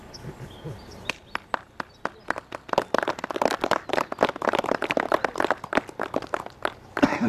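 A small group clapping: a few scattered claps at first, then steady applause for a few seconds that thins out, with a short voice near the end.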